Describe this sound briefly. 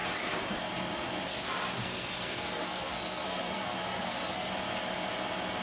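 Enclosed CNC machine used for machining knife blades, running with a steady hum and a few constant whines.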